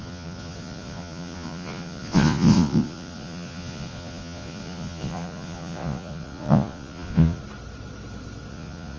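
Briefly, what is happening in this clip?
Kitchen clatter.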